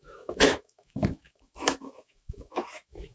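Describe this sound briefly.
Sheets of paper rustling and flapping against a cardboard box as they are handled, in irregular short bursts with quiet gaps between.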